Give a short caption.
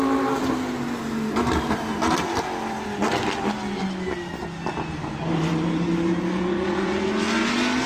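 Race car engine running.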